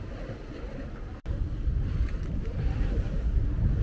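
Wind and sea noise aboard a sailing yacht under way, with wind buffeting the microphone in a steady low rumble. The sound cuts out for an instant about one and a half seconds in and comes back louder.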